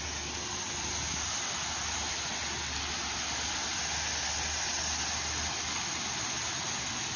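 Water jets of an ornamental fountain splashing into a shallow pool: a steady hiss.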